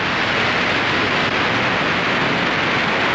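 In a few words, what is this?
surf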